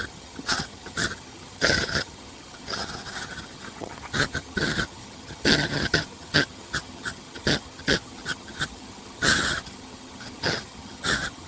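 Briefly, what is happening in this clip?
Fountain pen nib scratching across paper in many short, irregular strokes of handwriting, faint.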